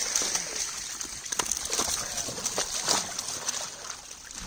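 Pond water splashing and sloshing as a large metal pot full of live silver carp is pushed through shallow water, with irregular sharp splashes throughout.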